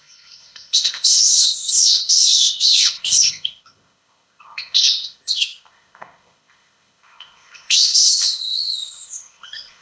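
Baby macaque crying in high-pitched squealing cries, in three bouts: a long one of about two and a half seconds, a short one around four and a half seconds in, and a last one near the end with drawn-out notes. These are distress cries of an infant held away from its mother.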